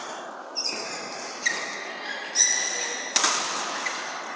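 Badminton rackets smacking a shuttlecock in a fast doubles rally: several sharp hits about a second apart, the loudest about three seconds in, echoing in a large hall. Court shoes squeak on the floor between the hits.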